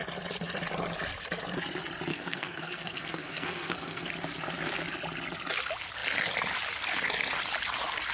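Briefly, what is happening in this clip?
A few clanks of a metal pot being set down and handled.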